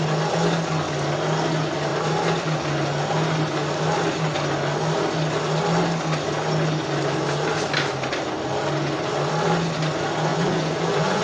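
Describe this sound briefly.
Coal forge blower running steadily with a low hum, driving air into the fire, with a few light clicks.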